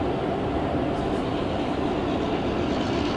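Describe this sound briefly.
Diesel locomotive engine running in the distance, a steady low hum with a few held tones that slowly grows louder as the train approaches.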